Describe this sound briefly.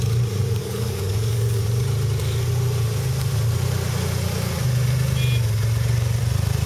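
Engine of a jeep-style off-road 4x4 running at low speed while it crawls over rough muddy ground.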